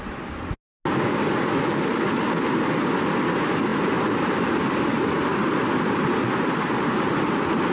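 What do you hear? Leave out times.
Shallow, rocky river running over riffles: a steady rush of water.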